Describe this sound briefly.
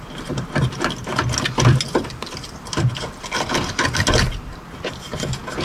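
Hand-work on an old car door speaker: scattered clicks, taps and light knocks of fingers and a small hand tool on the speaker's metal frame, its wire terminals and the door panel, as its wires are worked loose through the speaker hole.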